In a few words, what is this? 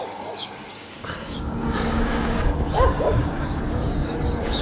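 animal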